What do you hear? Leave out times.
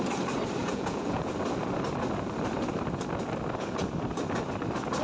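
Local passenger train running along the line, a steady rumble and rush of noise with frequent sharp clicks of the wheels on the rails, heard from an open window of the coach.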